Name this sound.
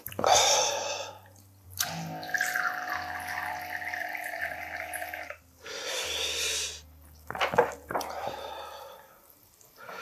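drink dispenser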